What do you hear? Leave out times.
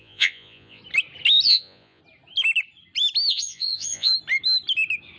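Male Oriental magpie-robin (kacer) singing energetically: loud, varied phrases of clear whistles and rapid chattering trills, coming in quick bursts with short pauses between them.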